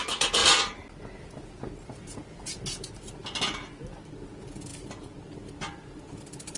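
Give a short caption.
Knife and potato pieces clinking against a steel colander as potatoes are peeled and cut: scattered sharp metal clinks.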